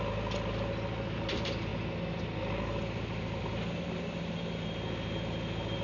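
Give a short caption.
JCB 3DX backhoe loader's diesel engine running steadily under work, its note shifting a few times, with a few short sharp clanks.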